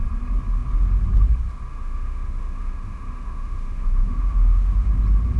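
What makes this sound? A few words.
boat engine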